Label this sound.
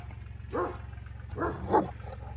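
dog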